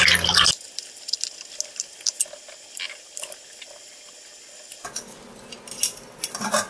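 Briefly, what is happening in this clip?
Red pepper water dripping and trickling through a cotton straining cloth into a stainless steel bowl, with a few light knocks and clinks. The cloth bundle is squeezed by hand to press out the coloured liquid for nabak kimchi brine.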